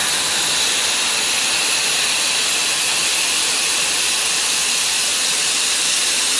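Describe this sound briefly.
xTool MetalFab handheld laser welder welding 1.5 mm stainless steel.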